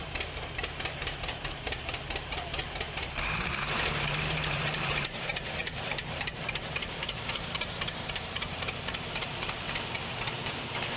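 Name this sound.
tractor engine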